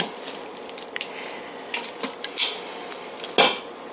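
Kitchen tongs clicking and tapping as seared chicken breasts are lifted from a frying pan and laid onto pasta in an Instant Pot. A few light clicks and soft taps, the two loudest about two and a half and three and a half seconds in.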